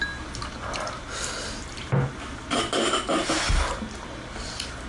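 People slurping and eating spicy noodles, a few short wet slurps and smacks bunched between about two and three and a half seconds in.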